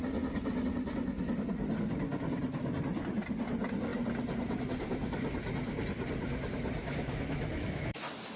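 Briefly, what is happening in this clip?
Narrow-gauge HSB steam locomotive chuffing steadily as it approaches and passes close by.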